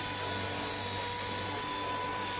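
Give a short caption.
Orbital sander running steadily against a car door panel, sanding down primer and body putty: an even whine over a hiss, with no change in speed.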